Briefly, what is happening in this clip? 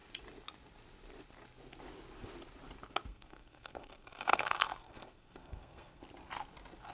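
Biting into and chewing a big Philly cheesesteak on toasted French bread: scattered crunches and chewing.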